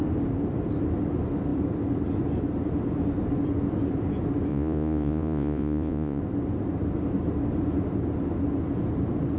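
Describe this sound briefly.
Airbus A320-232 cabin noise in flight, heard inside the cabin by the wing: a steady rush of airflow and engine drone with a constant low hum, from its IAE V2500 turbofan engines.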